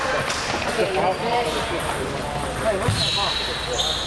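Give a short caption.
Chatter of many voices in a table tennis hall, with ping-pong balls clicking off paddles and tables at the neighbouring tables and a few brief high squeaks, typical of shoes on the gym floor.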